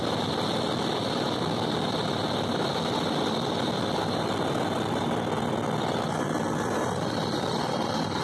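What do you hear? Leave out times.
Helicopter in cruise flight heard from inside the cabin: steady engine and rotor noise, unchanging throughout.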